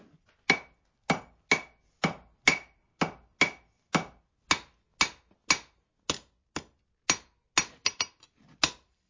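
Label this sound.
hammer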